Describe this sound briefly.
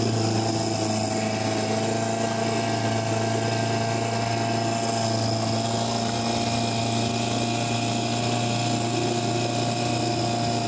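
Evinrude tiller outboard motor running steadily at speed, pushing a small boat along, with water churning in its wake.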